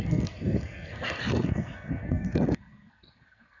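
Wind buffeting a phone's microphone in a snowstorm, a gusty low rumble with a few clicks, cut off abruptly about three quarters of the way in and followed by a much quieter stretch.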